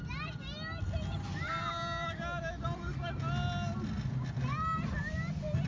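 Riders on a small roller coaster letting out repeated high-pitched yells and screams, with no clear words, over the steady low rumble of the coaster train running along its track.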